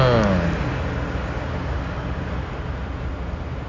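Road traffic noise, fading over the first couple of seconds and then holding steady and low.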